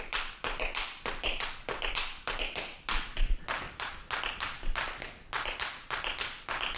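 Tap shoes striking a hard studio floor in a quick, rhythmic run of riffles, each a toe riff and spank back giving three sounds, worked into a cross-and-back pattern with steps and heel drops. One strike about halfway through is heavier than the rest.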